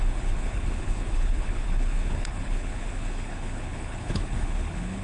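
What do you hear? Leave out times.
Car moving slowly, heard from inside the cabin: a steady low rumble of engine and road noise.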